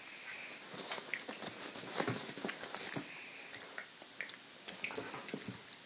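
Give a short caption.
A husky and a miniature pinscher play-wrestling: faint mouthing and jaw snaps with scattered soft clicks and rustles.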